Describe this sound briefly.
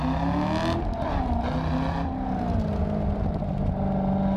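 Convertible sports car's engine revving hard through an autocross run, heard from the open cabin.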